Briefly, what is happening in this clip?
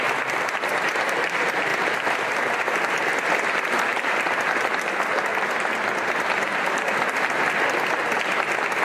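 Audience applauding steadily and without a break.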